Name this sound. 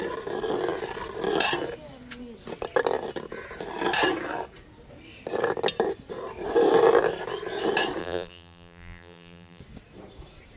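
ladle stirring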